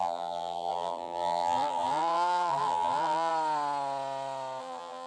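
New West 588 chainsaw, a tuned-up saw, cutting through a mahogany log. Its engine pitch dips repeatedly as it bogs under load in the first half, then runs steadier and grows a little quieter near the end.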